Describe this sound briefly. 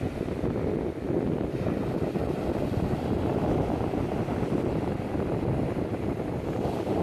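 Ocean surf breaking and washing up the beach, a continuous rush that swells and eases with each wave. Wind buffets the microphone, more roughly in the later part.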